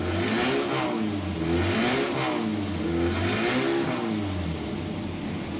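MGB B-series four-cylinder engine with a crossflow cylinder head, breathing through twin side-draft carburettors, run on a dynamometer and blipped: the revs rise and fall repeatedly, about once a second. Near the end it drops back to a lower, steadier speed.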